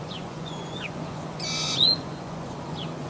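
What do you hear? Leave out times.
Small songbirds chirping and calling.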